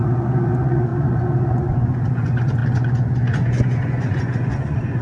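Mitsubishi hydraulic passenger elevator: a steady low mechanical hum in the car while the doors close, with light rattling and a sharp click about three and a half seconds in.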